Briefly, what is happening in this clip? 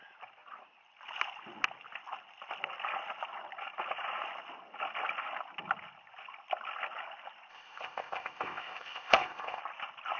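Water splashing and sloshing against a stand-up paddleboard as it is paddled downriver, with small irregular splashes throughout.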